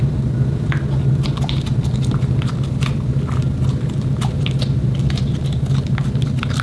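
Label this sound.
slime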